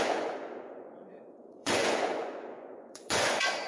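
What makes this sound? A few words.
revolver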